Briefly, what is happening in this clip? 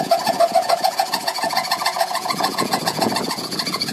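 Hand saw cutting into a clamped softwood board, its back-and-forth strokes rasping through the wood. A steady ringing tone runs under the rasp.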